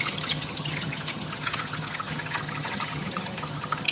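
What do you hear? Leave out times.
Shrimp frying in hot oil in a wok: a steady sizzle full of small pops and crackles.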